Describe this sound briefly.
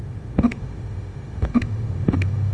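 Key taps on a phone's on-screen keyboard while a word is typed.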